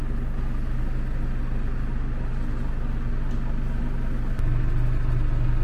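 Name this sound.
hum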